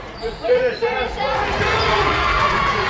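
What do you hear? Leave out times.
A basketball bouncing on a hardwood gym floor during play, under voices of players and spectators calling out across the hall.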